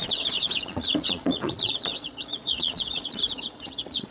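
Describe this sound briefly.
A brood of week-to-ten-day-old chicks peeping.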